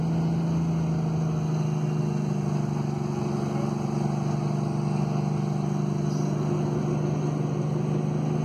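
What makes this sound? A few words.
truck engine brake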